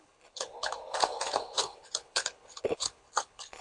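A deck of tarot cards being shuffled by hand: quiet, irregular card snaps and clicks, with a longer run of rustling, sliding cards about a second in.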